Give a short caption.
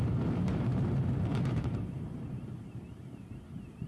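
Deep rumble of apartment towers collapsing in an implosion demolition.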